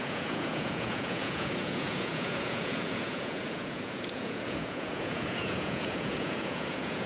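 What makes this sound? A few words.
waves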